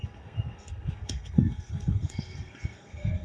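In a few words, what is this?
embroidery needle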